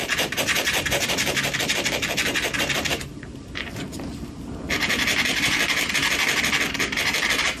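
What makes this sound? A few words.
scraping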